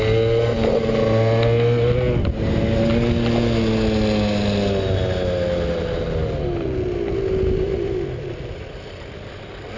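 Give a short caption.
Pit bike's single-cylinder engine revving hard and shifting through the gears, the pitch climbing and dropping with each shift.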